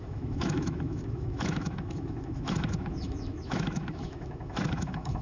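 ASP 61 two-stroke glow (nitro) engine on an RC plane being turned over by hand-flipping the propeller, with a sharp snap about once a second as each flip carries it over compression. The engine is primed but not yet firing.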